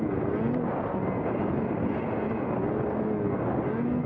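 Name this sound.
snowmobile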